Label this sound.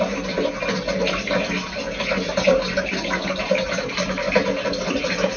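spray bottle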